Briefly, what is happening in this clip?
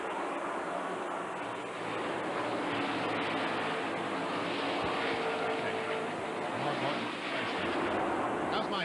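NASCAR Winston Cup stock cars' V8 engines running at racing speed around the oval, with cars passing and their pitch rising and falling as they go by.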